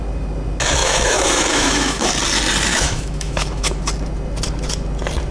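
Close-up handling of a miniature sculpture's yarn-fibre coat: a loud rustling scrape for about two seconds, then a run of small, sharp, irregular clicks.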